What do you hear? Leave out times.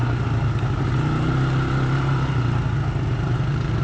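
ATV engine running along a dirt trail.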